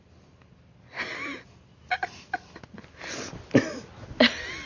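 Domestic cat giving a few short, raspy mews and chirps, with small clicks in between.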